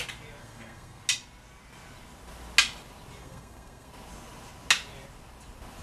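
Eskrima sticks clacking together four times as strikes are blocked in a stick-fighting drill: sharp wooden knocks at uneven intervals, the loudest about halfway through.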